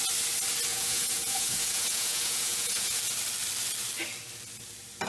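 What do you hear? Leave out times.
Mushrooms, red peppers and onions sizzling as they sauté in a frying pan.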